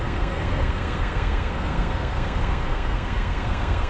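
Steady rushing rumble inside an Airbus A350 cockpit in flight: airflow and air-conditioning noise, with a faint steady hum over it.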